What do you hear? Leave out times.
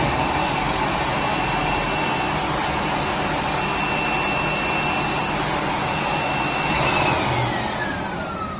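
DPF flash-cleaning machine running on a diesel particulate filter.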